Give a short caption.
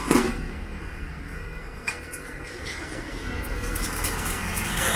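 Metal cookware clattering.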